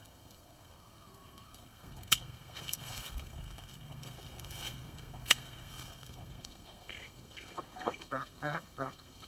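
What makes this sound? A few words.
waterfowl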